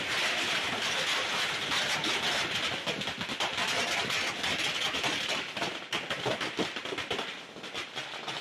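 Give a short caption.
A long firecracker string (a wala of thousands of small crackers joined in a line) going off, its bangs coming so fast that they merge into one continuous, loud crackle.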